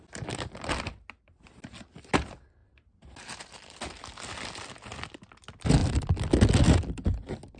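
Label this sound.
packaging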